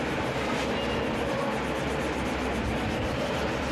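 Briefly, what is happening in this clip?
Crayon scribbling on a workbook page.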